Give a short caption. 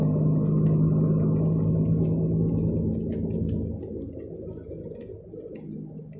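The 360 hp MAN diesel engine of a MAN Lion's Regio coach running under way, heard from on board.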